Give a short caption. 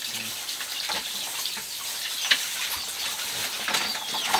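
Steady faint trickle of running water, with short sharp clucks from chickens now and then.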